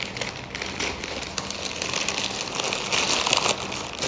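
Plastic packaging crinkling and rustling as a canvas backpack is handled, a little louder about three seconds in.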